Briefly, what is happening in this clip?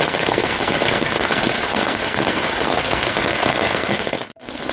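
Pouring rain pattering on the Land Rover Defender's body and windows, a dense, steady hiss of countless fast drops.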